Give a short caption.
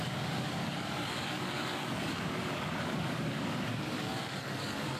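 Vintage race cars, mostly American V8s such as Shelby Mustang GT350s, Corvettes and Cobras, running hard through a corner. Their engines overlap in a continuous sound, with pitches rising and falling as the cars accelerate, shift and pass by.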